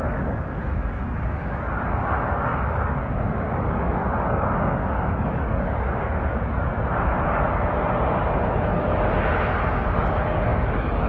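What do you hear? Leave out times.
Airbus A220-300 airliner on final approach, its two Pratt & Whitney PW1500G geared turbofans at approach power.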